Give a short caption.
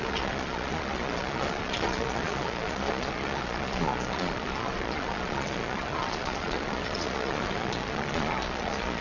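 Steady rain falling: an even hiss with many separate drops striking close by at irregular moments.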